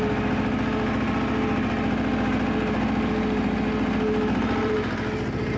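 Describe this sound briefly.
Goldoni Universal tractor's engine running steadily as the tractor drives along.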